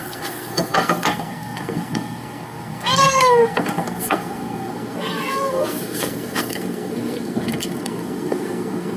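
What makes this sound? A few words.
cat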